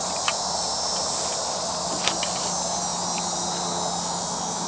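Steady high chirring of insects, with a few faint light ticks.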